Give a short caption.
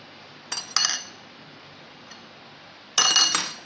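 Metal cutlery clinking against a ceramic plate and glass serving bowls.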